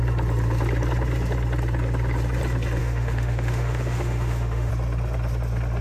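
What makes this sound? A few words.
bulldozer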